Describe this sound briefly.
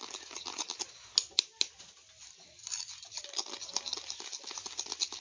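A spoon stirring a thick chocolate paste in a small ceramic bowl.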